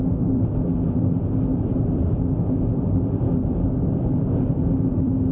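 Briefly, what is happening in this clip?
A car driving at speed: steady road and engine rumble with a constant hum.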